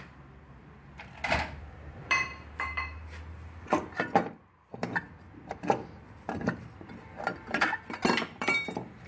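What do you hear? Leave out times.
Metal hand tools and engine parts being handled: a run of sharp clinks and clanks, some ringing briefly.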